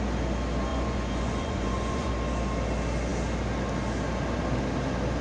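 Steady interior noise of a Toei Oedo Line 12-000 series linear-motor subway car, with a Mitsubishi Line-Delia ceiling cross-flow fan blowing overhead.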